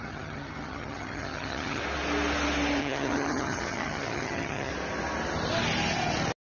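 Road traffic: motorcycles pass close by with engines running, and loaded trucks approach, growing loudest about two and a half seconds in. The sound cuts off abruptly near the end.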